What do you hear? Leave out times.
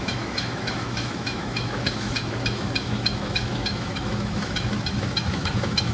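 Homemade magnet-driven flywheel and crankshaft rig running on its small 24 V DC electric motor.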